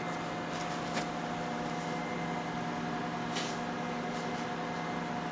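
Elevator machinery hum in the machine room: a steady drone with a few steady tones. It is broken by light ticks about half a second in and a sharper click near the middle.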